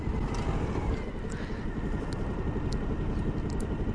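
Suzuki motorcycle ridden slowly through sand: the engine runs at low speed under a steady rumble of wind on the on-board microphone, with a few faint ticks.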